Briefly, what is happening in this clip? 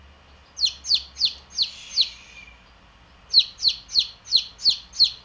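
A baby chick peeping.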